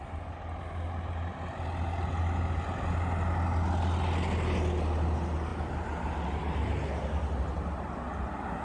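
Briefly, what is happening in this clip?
Road traffic passing close by.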